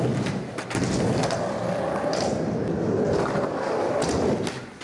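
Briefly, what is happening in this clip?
Skateboard wheels rolling across wooden ramps and floor in an indoor skatepark, with frequent sharp clacks and thuds of the board through the whole stretch.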